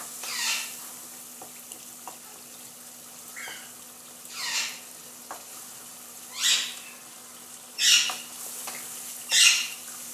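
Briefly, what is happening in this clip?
Beef and tomato masala sizzling as it is bhuna-fried in a nonstick pan.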